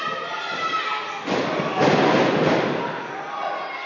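A heavy thud on a wrestling ring's canvas about one and a half seconds in, its sound filling a large hall, amid the shouting voices of spectators.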